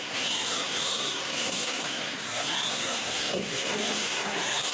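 Radio-controlled monster trucks racing, their electric motors whining up and down in pitch with the throttle over a steady hiss from the tyres and drivetrains. A sharp knock comes about three and a half seconds in.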